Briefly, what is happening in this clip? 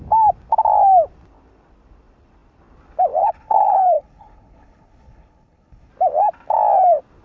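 Spotted dove cooing.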